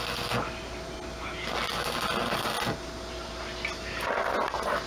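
Arc welding on rebar: the welding arc crackles in short bursts of about a second each, with pauses between them, as the bars are tack-welded together.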